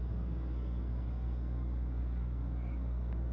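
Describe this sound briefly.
A steady low hum with several fixed low pitches, with faint short sounds over it and two sharp knocks close together late on.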